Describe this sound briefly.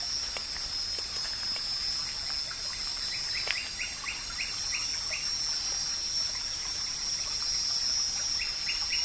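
Night insect chorus.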